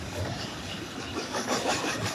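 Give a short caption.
Double-stack container cars of a freight train rolling past: a steady rumble of steel wheels on rail.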